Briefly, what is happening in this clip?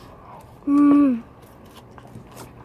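Plastic chopsticks clicking and tapping against noodle bowls in scattered small clicks while noodles are eaten.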